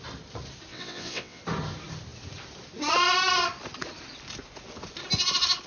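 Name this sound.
lamb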